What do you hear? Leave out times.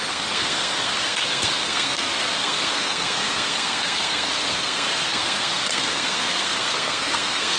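Scattered sharp knocks and snaps over a steady rushing hiss.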